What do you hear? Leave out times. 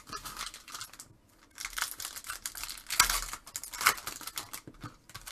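Plastic trading-card pack wrappers being torn open and crinkled by hand, in repeated bouts with short pauses between them.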